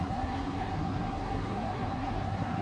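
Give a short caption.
Interior sound of a Pesa 120Na Swing low-floor tram running: a steady rumble of the wheels and running gear under a constant high electrical whine.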